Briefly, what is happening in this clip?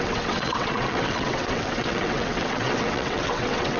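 Steady rain pattering on a window pane, a dense even patter of drops.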